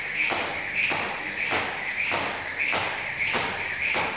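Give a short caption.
Jump rope doing double-unders.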